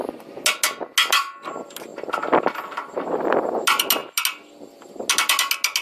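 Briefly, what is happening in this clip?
Hand ratchet wrench clicking in repeated short bursts of rapid clicks as it is swung back and forth, with duller handling and scraping noise between the bursts.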